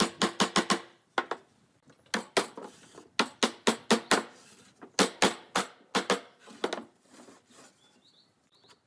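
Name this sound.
table saw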